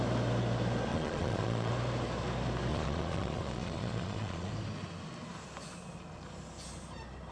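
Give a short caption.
Caterpillar 3406B inline-six turbo diesel of a 1987 Peterbilt 379 semi tractor pulling away slowly. Its note fades as the truck moves off and grows louder again as it comes back.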